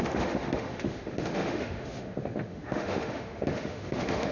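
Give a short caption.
Many distant fireworks going off at once.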